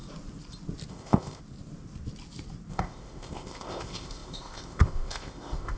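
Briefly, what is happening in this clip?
A dog chewing and gnawing on a plush and rope stocking toy.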